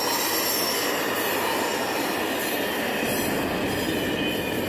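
The last wagons of a container freight train rolling past, a steady noise of steel wheels on rail. Thin high wheel-squeal tones fade out in the second half as the train clears.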